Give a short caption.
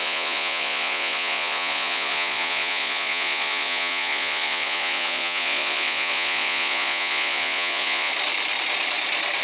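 PM Research No. 7 model steam engine running steadily under steam from a copper boiler, a loud even hiss with a fast mechanical patter.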